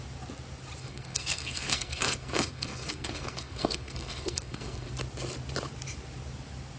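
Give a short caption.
Plastic lid being twisted and pulled off a plastic jar of slime.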